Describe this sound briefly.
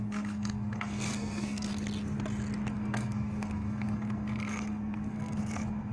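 Hockey stick blade scraping and clacking against a street hockey ball on a concrete driveway, many sharp taps throughout, over the rolling of inline skate wheels on the pavement.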